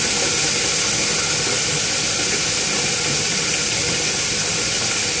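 Floured shrimp deep-frying in a countertop electric deep fryer, the hot oil sizzling with a steady hiss.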